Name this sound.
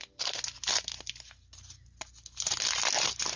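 booster pack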